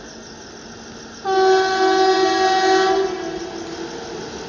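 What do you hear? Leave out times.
WAP-4 electric locomotive's horn sounding three long blasts as the express approaches.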